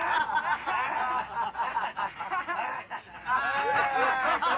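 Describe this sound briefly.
Several men's voices overlapping, shouting and laughing in jeers.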